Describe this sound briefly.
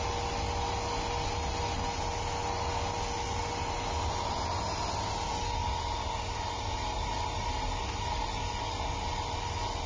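Small handheld hair dryer running steadily while blowing a kitten's fur dry.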